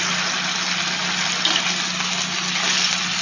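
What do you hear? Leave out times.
Seafood, chicken and onion sizzling in oil in a paella pan with a steady, crackling hiss. Now and then a wooden spoon knocks and scrapes against the pan as the food is stirred.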